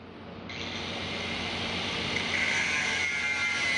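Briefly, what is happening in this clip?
Hand-held angle grinder cutting a V-groove into stainless steel sheet so the sheet can be bent.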